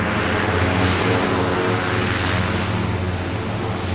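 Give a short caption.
Archer Midnight eVTOL's twelve electric propellers running in low flight: a steady hum of many tones over a low drone.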